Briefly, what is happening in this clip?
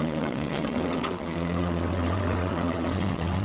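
Forklift engine running as the forklift drives off under load with a rolled-up steel tank track hanging from its forks, its pitch shifting up and down a few times.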